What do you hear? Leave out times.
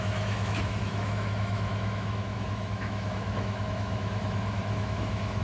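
New Holland E245 crawler excavator's diesel engine running steadily as it works.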